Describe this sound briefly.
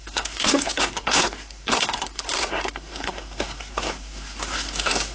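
A knife chopping into and splitting a thick green bamboo pole lengthwise: sharp cracks and knocks as the culm splits.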